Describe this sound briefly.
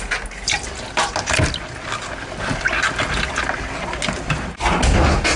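Water splashing and trickling in a steel kitchen sink as live mitten crabs are scrubbed by hand in a bowl.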